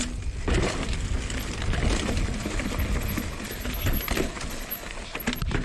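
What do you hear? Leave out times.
Mountain bike clattering down a rocky trail: irregular metallic clinks and knocks from the chain and frame as the tyres hit rocks, over a steady low rumble.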